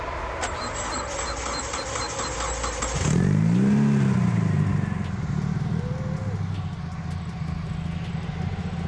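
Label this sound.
car engine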